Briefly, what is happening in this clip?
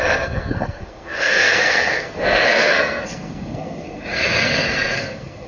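Breathing close to the microphone.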